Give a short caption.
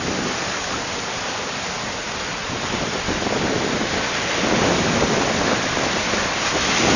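Sea surf breaking over rocks, with wind buffeting the microphone.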